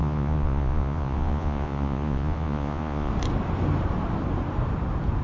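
Steady low rumble of road traffic on the bridge overhead.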